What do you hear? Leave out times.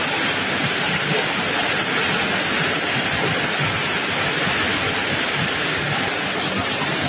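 Rain falling steadily, a dense even hiss.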